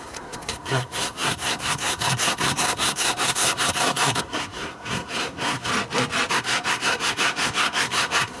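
Hand saw cutting wood in quick, even back-and-forth strokes. The sawing starts about half a second in, pauses briefly halfway and stops about a second before the end.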